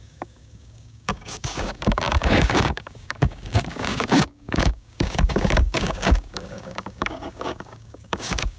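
Scissors cutting at the tape and tabs of a cardboard box, with irregular scraping, rustling and clicking of blades on cardboard.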